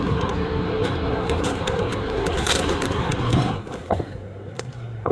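Crunching and cracking over a steady rush of noise as a dog walks across shore ice and stones. After an abrupt change about three and a half seconds in come a few sharp clacks of stone on stone as rocks are set on a stack.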